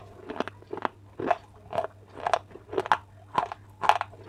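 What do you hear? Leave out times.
Baked clay pot pieces being bitten and chewed.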